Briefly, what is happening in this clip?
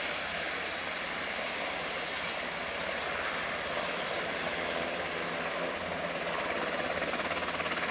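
A Sikorsky S-92A helicopter taxiing with its main rotor turning.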